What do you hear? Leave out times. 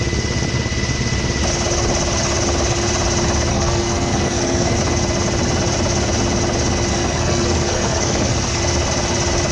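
MH-60R Seahawk helicopter in flight, heard from inside the cabin at the open door: loud, steady rotor and twin turboshaft engine noise with a steady high turbine whine over a dense low rumble.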